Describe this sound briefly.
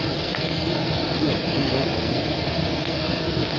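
Steady buzzing drone of a dense mass of honey bees swarming over their comb and the rocks, with three short sharp clicks.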